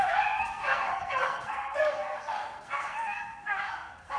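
A pack of beagles baying as they run a snowshoe hare, several voices overlapping in repeated drawn-out bays that grow fainter near the end.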